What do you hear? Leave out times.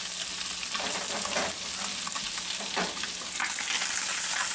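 Butter and oil sizzling in hot frying pans, a steady high hiss, as sliced onions, shiitake mushrooms and sun-dried tomatoes are sautéed alongside pan-fried fish fillets. Scattered clicks and knocks of the pan and utensil break in as the vegetables are tossed.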